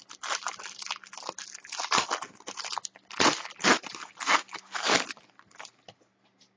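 Gold foil trading-card pack wrapper being torn open and crinkled by hand: a run of crackling rustles that thins to a few light clicks about five seconds in, then goes quiet.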